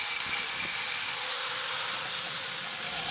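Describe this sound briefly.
Electric angle grinder running with a steady high whine, grinding the fresh weld on an exhaust pipe smooth.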